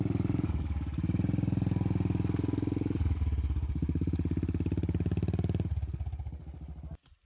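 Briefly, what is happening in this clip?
Royal Enfield Classic 500's single-cylinder engine revving hard with the rear wheel digging into a slippery mud rut.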